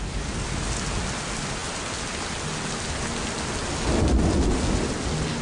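Steady heavy rain falling, with a low rumble of thunder swelling about three and a half seconds in.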